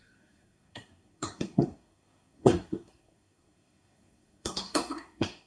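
Cups being hung on metal cup hooks: a series of clinks and knocks, the first with a short ring after it, the loudest about three seconds in, and a quick cluster of knocks near the end.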